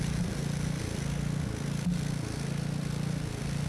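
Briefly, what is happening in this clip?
A small engine running with a steady low hum.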